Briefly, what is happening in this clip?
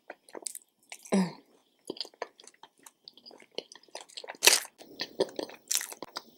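A person chewing ranch-dipped seasoned french fries, with crunchy bites and wet mouth sounds coming as irregular clicks and crackles.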